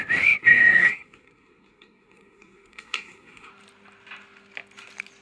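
Parakeet giving a quick run of shrill whistled calls, ending in one longer held whistle about half a second in. After that only light scattered clicks and taps remain.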